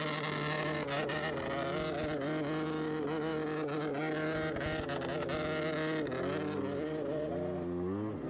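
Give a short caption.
65cc two-stroke dirt bike engine (GasGas MC 65) ridden hard.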